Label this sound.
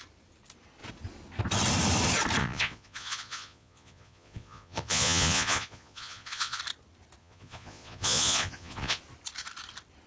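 cordless driver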